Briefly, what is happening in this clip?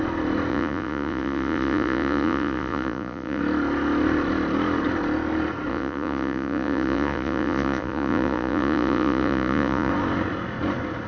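Trail motorcycle engine running as it rides a rough, muddy dirt track, the engine note swelling and easing as the throttle opens and closes, with occasional knocks from the bumpy ground.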